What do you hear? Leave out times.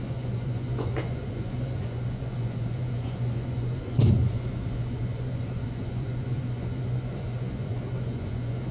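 Steady low hum.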